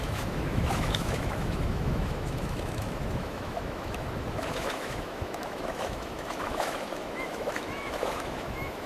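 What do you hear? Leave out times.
Shallow stony river running, a steady rush of water.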